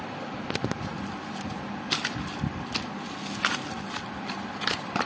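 Scattered light clicks and taps from a small cardboard box of firecrackers being handled and pushed across a tile floor, over a steady background hum.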